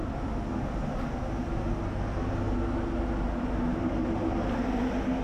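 Steady drone of a jet airliner's engines heard inside the cabin: a deep rumble with a few steady humming tones.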